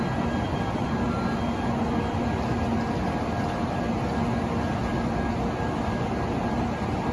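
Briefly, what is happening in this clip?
Shinkansen train pulling slowly into a station platform: a steady rumble of wheels on rail and running gear, with a faint constant hum.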